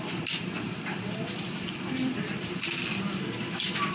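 Plastic Lego bricks being handled: a sharp click about half a second in, then a few lighter clicks and clatters.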